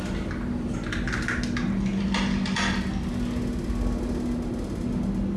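Steady low hum of the ride room's starship-interior ambience, with a deep rumble under it. A few short knocks or clanks come in the first three seconds.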